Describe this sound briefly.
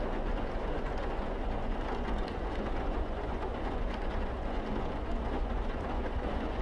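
Steady rain falling on a roof and windows, an even wash of noise with a deep rumble underneath.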